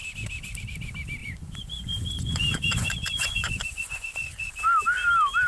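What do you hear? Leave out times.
Whistled notes in several runs.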